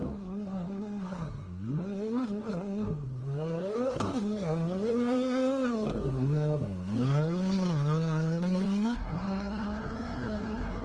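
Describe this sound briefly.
Toyota Hilux desert rally car's engine revving hard, its note rising and falling again and again as the driver accelerates, lifts and shifts over the dunes.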